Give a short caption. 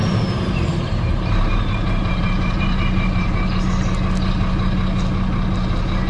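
Heavy dump truck's diesel engine running at steady raised revs.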